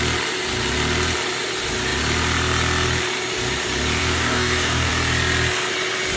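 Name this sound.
vacuum engine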